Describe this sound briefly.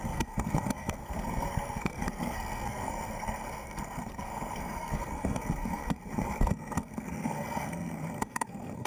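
Wind rumble on the microphone with the rattling and knocking of a mountain bike and its mounted camera jolting over a rocky dirt trail.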